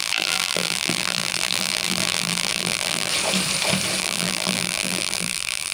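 Ground ripe jackfruit pulp sizzling in ghee while being stirred and scraped around a metal pan, with sharp clicks of the utensil against the pan now and then. The light crackling comes from the fruit's own water cooking off in the hot ghee.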